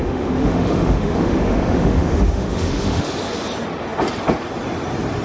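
Nankai electric commuter train running past on the rails: a steady rumble of wheels on track whose low end eases about three seconds in, with a sharp click about four seconds in.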